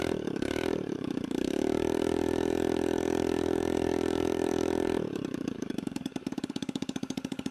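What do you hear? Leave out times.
Honda Ruckus scooter engine running through its original super-short exhaust with no silencer.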